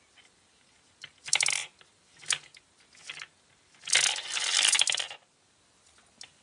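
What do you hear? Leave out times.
Small plastic toy gumball machine being worked by hand: many separate sharp clicks and knocks of hard plastic, and several rattling runs of gumballs clattering down its clear plastic spiral chute.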